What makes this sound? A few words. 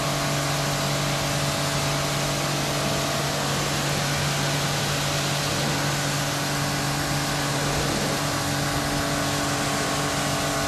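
pressure washer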